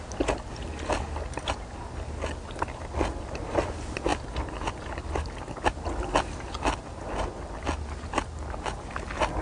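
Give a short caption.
Close-miked eating sounds: steady chewing and crunching of grilled pork belly and minari, with many short clicks and scrapes of utensils.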